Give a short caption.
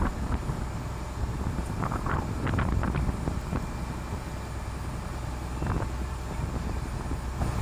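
Wind blowing across the microphone over choppy sea water.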